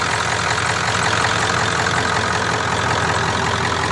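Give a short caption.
Ford OBS pickup's 7.3-litre V8 diesel starting suddenly and settling into a steady idle. Heard first from inside the cab.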